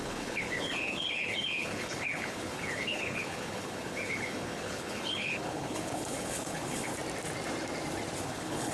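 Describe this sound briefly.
Small birds chirping in the bush: short, quick chirps and calls scattered through the first two-thirds, over a faint steady hiss.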